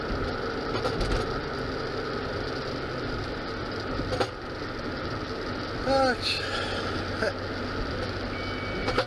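Steady road and engine noise heard from inside a moving car's cabin, with a brief voice sound about two-thirds of the way through.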